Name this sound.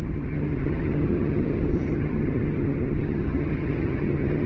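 wind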